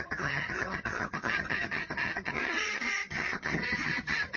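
Duck call blown by a hunter, a long run of quick quacks, calling to draw in approaching ducks.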